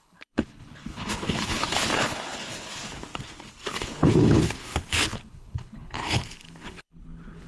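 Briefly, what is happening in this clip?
Rustling and crinkling of bags and plastic packaging being handled in a side-by-side's cargo bed.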